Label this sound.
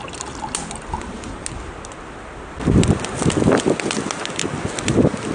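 campfire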